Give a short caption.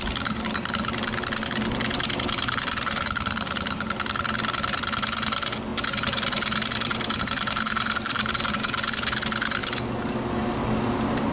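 Gouge cutting a spalted, punky wood blank spinning on a Grizzly wood lathe at about 600 rpm: a steady scraping hiss of the tool over the lathe motor's hum.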